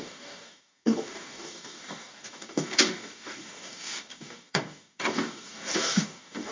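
Handling sounds in a small room: a string of knocks, clicks and rustles, as of things being picked up and set down or a cupboard or door being worked, with a sharp knock every second or two.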